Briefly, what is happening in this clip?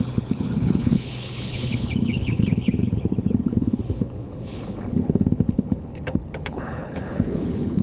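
Rumbling, crackling handling noise close to the microphone as a hooked fish is played on a float rod and the landing net is brought out.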